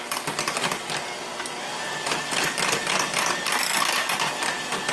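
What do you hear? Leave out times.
Electric KitchenAid hand mixer running, its beaters clattering against a glass bowl as they mash baked potato and butter.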